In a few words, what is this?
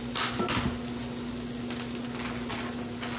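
frying pan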